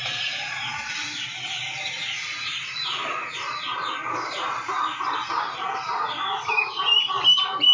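Duckling peeping: a fast, continuous run of short, high, falling peeps that grow louder and sharper near the end, then cut off suddenly.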